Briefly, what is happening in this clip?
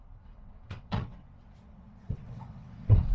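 Several separate knocks and bumps.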